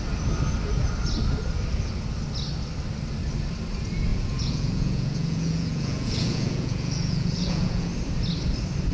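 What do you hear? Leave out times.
Outdoor ambience: birds chirping in many short, high calls scattered throughout, over a steady low background rumble.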